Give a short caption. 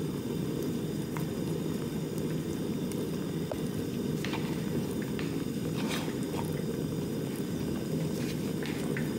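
Utensil clicks and knocks while crystallized honey is dug and scraped out of its container into a pot.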